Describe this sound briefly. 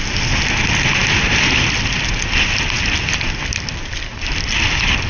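Snowboard gliding through deep powder snow.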